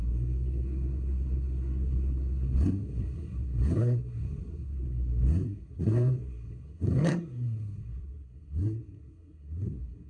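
BMW E92 M3's 4.0-litre V8 idling steadily, then blipped repeatedly in about eight short, sharp revs that each fall straight back to idle. It runs through Remus exhaust pipes with a custom X-pipe and freshly fitted resonators.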